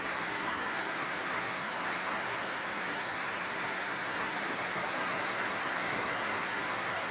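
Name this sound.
rain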